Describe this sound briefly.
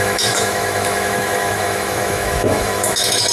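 Tilt-head stand mixer running steadily as it beats red velvet cake batter, while a metal spoon clinks and scrapes against the steel bowls as the wet ingredients are spooned in.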